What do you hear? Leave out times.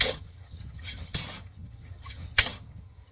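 A shovel scooping sand off the metal bed of a pickup truck.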